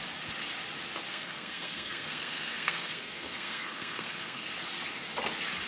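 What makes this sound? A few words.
frying food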